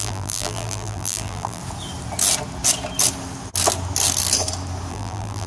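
A hand tool backs a small 6 mm fastener out of a motorcycle's exhaust bracket, making a string of irregular metallic clicks and scrapes, with one sharp click near the middle. A steady low hum runs underneath.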